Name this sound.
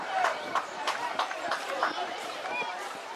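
children shouting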